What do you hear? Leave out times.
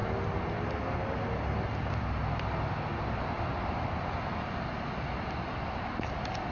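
Steady outdoor background noise with a low rumble.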